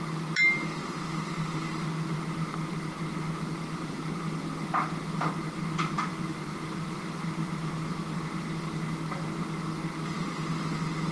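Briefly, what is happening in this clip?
A steady low hum.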